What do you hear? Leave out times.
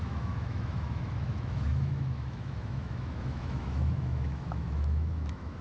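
1966 Porsche 911's air-cooled flat-six engine idling steadily, heard close to its tailpipe.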